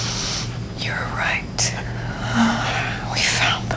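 Whispered, breathy voice sounds from a person shivering with cold, over a steady low hum.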